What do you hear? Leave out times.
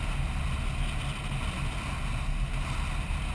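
A vehicle driving along beach sand: a steady low rumble of engine and tyres.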